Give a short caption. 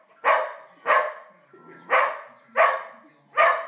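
Five-month-old Australian Shepherd puppy barking at the television.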